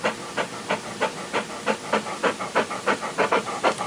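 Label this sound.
dog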